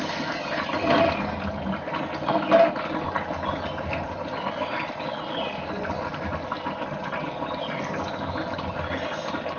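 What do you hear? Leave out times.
A pan of thin fish curry gravy simmering and bubbling steadily, with a few light clicks and scrapes of a metal spatula stirring it.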